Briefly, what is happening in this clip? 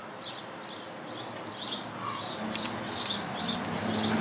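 Small birds chirping in short, repeated calls.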